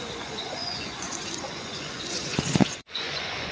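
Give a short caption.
Water scooped with a plastic mug from a bucket and poured onto the soil of potted plants: faint pouring, trickling and dripping, with a couple of sharp clicks.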